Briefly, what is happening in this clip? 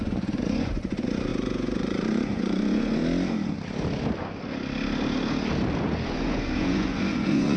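Honda CRF four-stroke motocross bike ridden hard, its engine climbing in pitch through each gear and dropping back at every shift, again and again, with wind rushing over the microphone.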